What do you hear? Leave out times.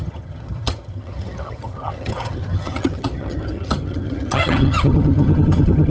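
Boots splashing through a shallow puddle.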